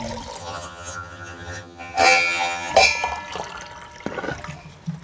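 Metal kitchenware: a spoon scraping through cooked rice in an aluminium pot, then two sharp, ringing metal clanks less than a second apart near the middle.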